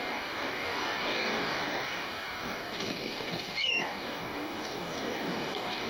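Beach ambience: a steady wash of surf with a few short, high gull calls, one pair about three and a half seconds in and another about five and a half seconds in.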